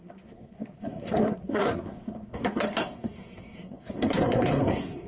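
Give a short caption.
Irregular metallic clicks, clanks and knocks of hands working the mower-deck belt and linkage under a John Deere 317 garden tractor.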